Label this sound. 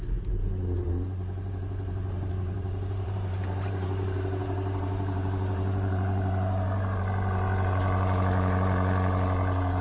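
car engine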